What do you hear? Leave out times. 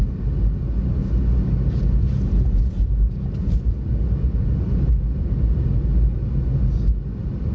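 Steady low rumble of a car's road and engine noise heard from inside the cabin while driving on a snow-covered highway, with a few faint ticks scattered through it.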